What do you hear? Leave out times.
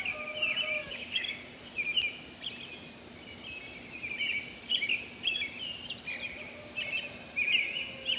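Robins singing a steady dawn chorus of short warbled phrases.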